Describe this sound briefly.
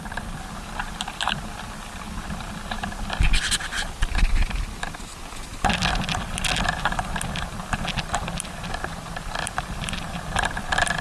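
Mountain bike riding over a rough, stony dirt singletrack, heard from an on-board camera.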